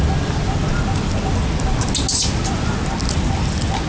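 Thin plastic cup crinkling in a long-tailed macaque's hands: a short cluster of sharp crackles about halfway through, over a low steady rumble.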